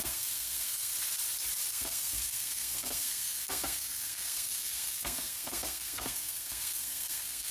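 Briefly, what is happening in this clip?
Shrimp paste (alamang) frying with sautéed tomato, onion and garlic in a frying pan: a steady sizzle, broken by irregular scrapes and taps as a spatula stirs it against the pan.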